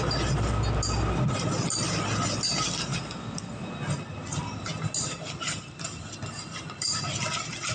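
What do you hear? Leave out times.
Wire whisk clinking and scraping against a stainless steel bowl, mixing flour into egg yolk batter, in irregular strokes with a few sharp knocks.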